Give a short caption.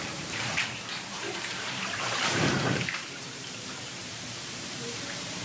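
Water sloshing, splashing and dripping in a baptismal tank as people wade through it, over a steady hiss.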